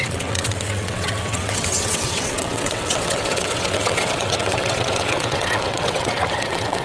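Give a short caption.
LGB garden-scale model train running over outdoor track: many small clicks from the metal wheels over rail joints, over a steady mechanical running noise.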